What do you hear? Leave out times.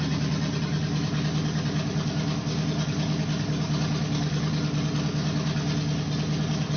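Chevrolet 327 small-block V8 with an Edelbrock carburetor idling steadily.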